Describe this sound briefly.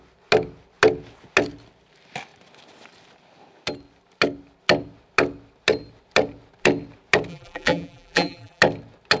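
Axe chopping into a log by hand, hewing a notch for a cogged log-house corner joint.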